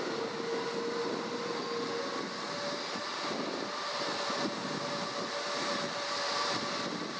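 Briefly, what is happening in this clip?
Airbus Beluga XL's Rolls-Royce Trent 700 turbofan engines running at taxi power: a steady rushing noise with a faint whine that rises slightly in pitch.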